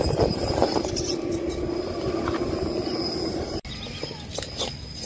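Electric RC rock crawler with a Holmes Revolver 540 brushless motor and shaft drivetrain climbing rock: a steady motor and gear whine, with tyres and chassis knocking on the stone. The sound drops out suddenly about three and a half seconds in and comes back with more scattered knocks.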